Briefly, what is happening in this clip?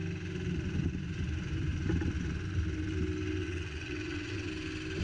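Kubota U25-3 mini excavator's diesel engine running steadily under hydraulic load as its bucket grades loose stone, heard close up from on the machine.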